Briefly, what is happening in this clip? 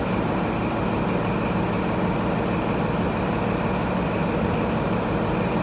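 Class 43 HST power car's diesel engine idling steadily, a high whine held over its low running note.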